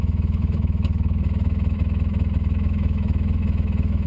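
Polaris RZR 800 side-by-side's twin-cylinder engine running steadily at an even, unchanging speed, heard from inside the cab.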